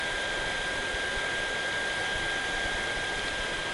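Steady hiss of a recording's background noise, with a thin, steady high whine running through it.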